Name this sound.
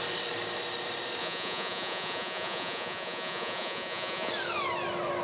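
miter saw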